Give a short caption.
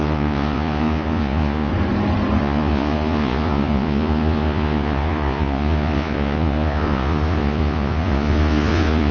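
A pack of hobby stock race cars running at speed on a dirt oval: several engines at once in a loud, steady drone, their pitch rising and falling as cars pass close by.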